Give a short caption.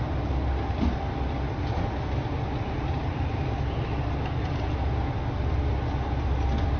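Diesel railcars of a JR Shikoku limited express standing at the platform with their engines idling, a steady low rumble.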